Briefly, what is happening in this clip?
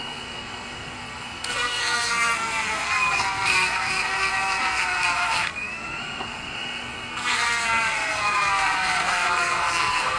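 Dremel rotary tool with a sharpening stone: a high motor whine running freely.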